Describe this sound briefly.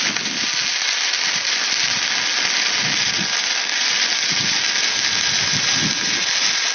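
Stick (MMA) welding arc from an inverter welder set to 55 A, a 2 mm electrode burning on 2 mm steel: a steady, unbroken crackling sizzle.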